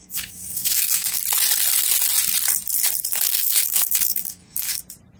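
Small plastic bags of diamond-painting drills crinkling and crackling as they are handled and shuffled, for about four seconds.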